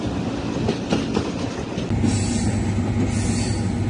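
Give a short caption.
Diesel-hauled train running, heard from on board: a steady rumble with the wheels clicking over the rails.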